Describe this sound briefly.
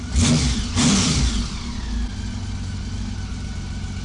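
Honda Valkyrie's flat-six engine idling steadily on the bench during carburetor synchronisation.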